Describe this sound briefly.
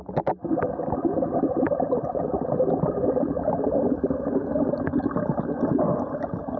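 Fountain water pouring from a spout into a stone basin.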